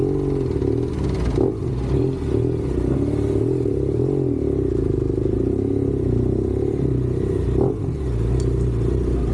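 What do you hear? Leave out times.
Motorcycle engine running steadily under way, with a few sharp knocks and rattles along the rough track.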